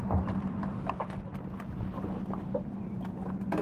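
A boat engine hums steadily under scattered knocks and clatters, the loudest about a second in and near the end.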